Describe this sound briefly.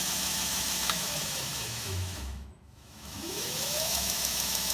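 Homemade 2x72 belt grinder's 1.5-horsepower motor driving the abrasive belt over a 10-inch contact wheel, with a steady hiss from the running belt.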